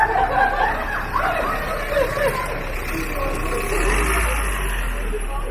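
Passersby talking loudly close by on a pedestrian street, with a low rumble coming in about three and a half seconds in.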